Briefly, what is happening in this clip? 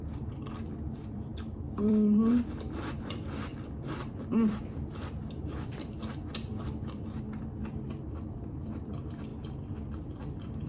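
Close-up chewing of a crunchy mouthful of salad: many small crunches all through.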